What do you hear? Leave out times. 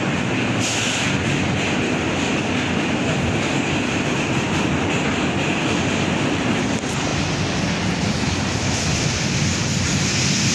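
R160A subway train running at speed, heard from inside the car: a steady, loud noise of wheels on rail and running gear.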